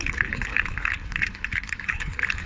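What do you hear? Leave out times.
A group of children shouting and cheering together in many quick bursts, with wind rumbling on the microphone and a couple of sharp knocks late on.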